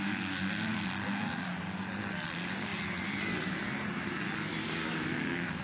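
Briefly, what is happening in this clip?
Racing dirt bike engines, revving hard with their pitch rising and falling as the riders accelerate and shift through the gears.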